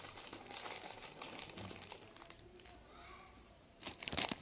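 Handling noise of jewelry on a table: soft rustling and crinkling, then a few sharp metallic clinks about four seconds in as the pieces are picked up and knock together.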